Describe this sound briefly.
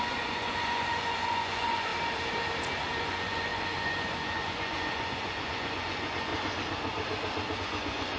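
JR Freight train hauled by an EF210 electric locomotive passing close by.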